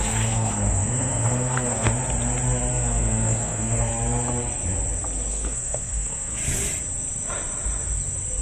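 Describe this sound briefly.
Insects droning steadily at a high pitch.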